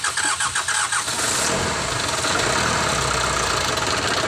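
Mitsubishi 4D32 four-cylinder diesel engine running on its freshly calibrated, refitted injectors, with a rapid pulsing through the first second or so that settles into a steadier run.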